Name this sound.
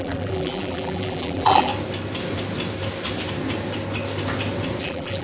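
kitchen timer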